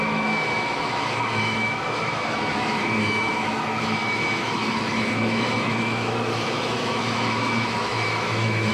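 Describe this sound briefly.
Kirby upright vacuum cleaner running steadily as it is pushed back and forth over carpet, a steady high whine over the motor noise.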